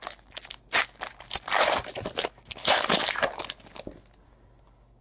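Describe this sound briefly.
A trading-card pack's foil wrapper being torn open and crumpled, with scattered clicks and rustles of the cards and packs being handled.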